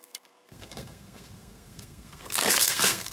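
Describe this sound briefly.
Clear yellow slime squishing as a wire grid is pressed into it, in several loud squishes. After a short break, green iceberg slime's dried crust crackling and crunching as hands press and knead it, a dense run of crackles.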